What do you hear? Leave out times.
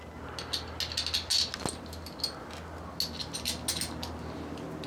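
Irregular metallic clinks and taps of a wrench, bolts and washers as a motorized bicycle's chain tensioner is fitted to the frame and its bolts tightened.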